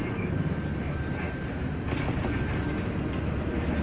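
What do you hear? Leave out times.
Cabin noise of a city bus under way.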